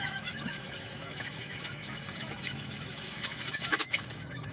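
Metal clicks and knocks from a wrench working a three-jaw gear puller on a motorcycle engine's flywheel rotor: a quick cluster of sharp clicks about four seconds in and one more near the end, over a faint steady background.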